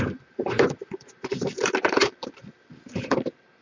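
Cardboard trading-card box and its foil-wrapped packs being handled: irregular scrapes, rustles and light taps as the lid is opened and the packs in the tray are touched.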